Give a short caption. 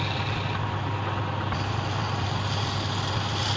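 A hand-held steel chisel scrapes and cuts a spinning wooden workpiece on a lathe, over the lathe's steady low hum.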